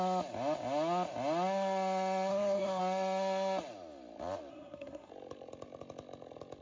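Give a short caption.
Stihl two-stroke chainsaw cutting through a hung-up white oak trunk, its engine pitch dipping and recovering again and again as it works in the cut.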